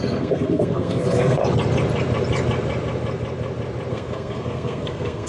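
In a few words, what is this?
car engine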